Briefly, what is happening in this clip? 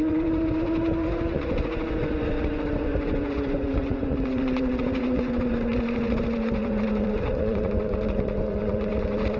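Sport motorcycle engine running at road speed over wind rush.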